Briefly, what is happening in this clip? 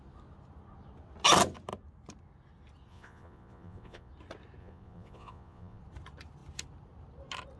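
DeWalt 20V cordless driver running in short bursts as it drives screws through a transducer mounting bracket into an aluminum boat transom.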